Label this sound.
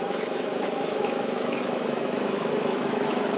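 engine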